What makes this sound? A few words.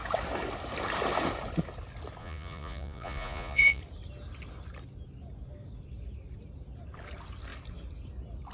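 wading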